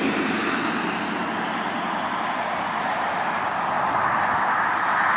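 Steady rushing background noise with no distinct events, like an outdoor ambience of distant traffic or wind.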